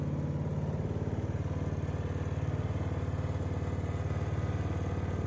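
Honda HSS928 snowblower's single-cylinder GX270 engine running steadily in sub-zero cold after a cold start.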